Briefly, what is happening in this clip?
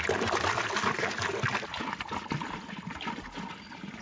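Water poured in a steady stream from a large plastic water jug into a big metal cauldron, splashing in the pot.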